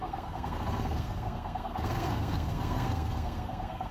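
Royal Enfield Himalayan's 411 cc single-cylinder engine idling steadily in neutral. The instrument cluster, just cleaned and refitted, no longer rattles over the engine vibration.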